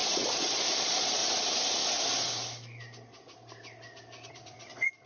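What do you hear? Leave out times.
Live-steam Regner U 11 garden-scale locomotive hissing steam loudly.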